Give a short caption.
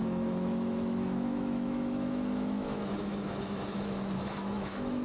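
Honda Civic engine under sustained hard acceleration, heard from inside the cabin.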